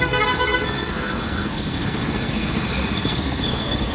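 Steady road-traffic noise of engines running at a busy street junction. A vehicle horn sounds briefly near the start.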